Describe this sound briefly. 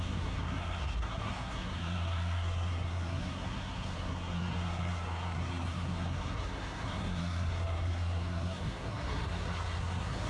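John Deere tractor's diesel engine running steadily while pulling a rear-mounted mower across grass. It makes a low drone that swells and eases a few times as the tractor moves.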